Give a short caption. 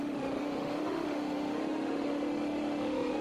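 Dirt bike engine running at low revs through a rough trail ride.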